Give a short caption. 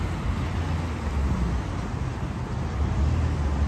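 Street traffic: cars driving past on a wet road.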